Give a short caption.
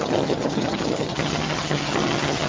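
Heavy rain mixed with hail falling on the ground and splashing into standing water: a steady, dense hiss of the downpour.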